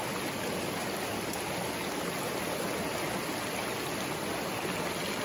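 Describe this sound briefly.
Shallow stream rushing steadily over stones.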